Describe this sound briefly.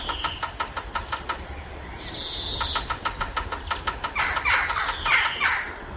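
Garden birds calling.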